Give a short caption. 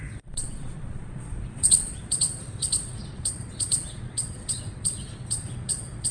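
Small squirrel's high, sharp chirping call. It opens with a quick run of chirps.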